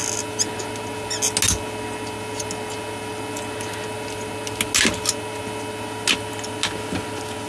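Side cutters snipping the nickel strip between the lithium-ion cells of a battery pack: four sharp snips, the loudest about four and a half seconds in, over a faint steady hum.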